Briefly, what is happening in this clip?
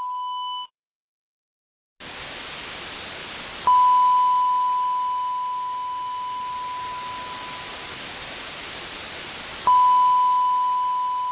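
A sine-wave ping recorded at −80 dBFS, rendered to 16-bit and boosted 80 dB. It first sounds as a steady high beep with a buzzy edge of added overtones, the truncation distortion of the undithered render.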